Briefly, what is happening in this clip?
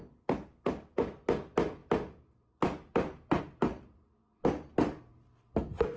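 Rubber mallet tapping the finger joints of a wooden bee box down into place.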